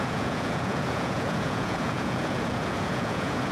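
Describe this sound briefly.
Rushing stream water pouring over rocks in rapids, a steady, full rush.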